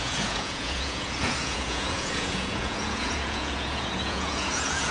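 1/10-scale electric 2wd short-course RC trucks racing, the high whine of their motors faint over a steady hiss.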